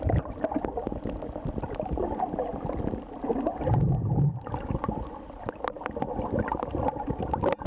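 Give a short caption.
Water rushing and gurgling over a camera held underwater, a dense low rumble.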